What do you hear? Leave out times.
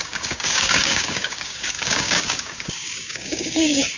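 Dry leaf litter and twigs crunching and rustling in quick, irregular crackles, as feet and animals move through the dead leaves.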